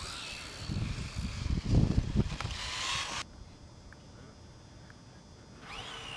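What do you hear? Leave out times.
Radio-controlled cars racing on asphalt, their motors whining up and down in pitch as they speed up and slow down.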